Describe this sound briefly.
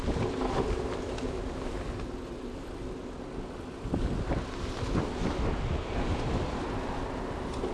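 Traffic and road noise heard from a moving bicycle, with a steady hum and low rumble.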